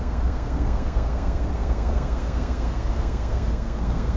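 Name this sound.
wind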